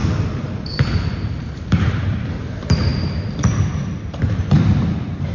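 Basketball being dribbled on the court, a bounce about once a second, with several short, high sneaker squeaks between the bounces.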